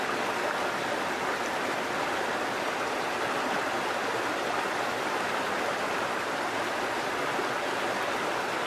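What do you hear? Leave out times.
Rocky mountain stream rushing and splashing over boulders and small cascades in a steady, unbroken rush of water.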